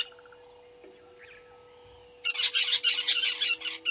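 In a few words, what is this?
animal calls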